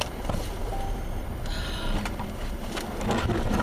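A car running off a snowy road into the snowbank, heard from inside the cabin: a steady low rumble of engine and tyres on packed snow, with several knocks and heavier bumps near the end as it ploughs into the snow.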